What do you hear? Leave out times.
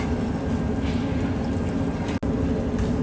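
Steady commercial-kitchen noise at a food stall, with a few short clinks on top.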